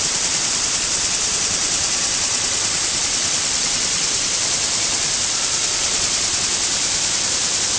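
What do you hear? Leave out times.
Loud, steady static hiss that drowns the sound track, strongest in the high treble. Faint traces of a woman's singing voice show through it.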